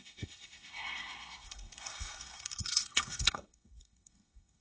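A goat bleats once, briefly, about half a second in, with a fainter call a moment later. Just past the middle comes a quick cluster of sharp clicks, the loudest sound here.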